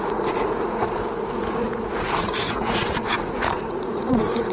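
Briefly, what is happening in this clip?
Honey bees humming steadily over an open hive, with a few sharp knocks.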